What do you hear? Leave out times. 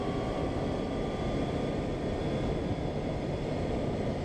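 Yamaha FZR600R's inline-four engine running under way, heard through heavy wind and road noise on the on-board microphone.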